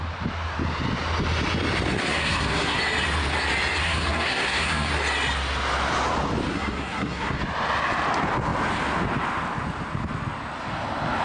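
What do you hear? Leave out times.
A regional diesel train passing over a level crossing.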